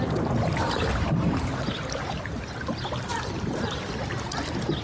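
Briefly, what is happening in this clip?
A hand paddle dipping and pulling through water as a narrow boat glides along, with water swishing along the hull. Sharp knocks come now and then.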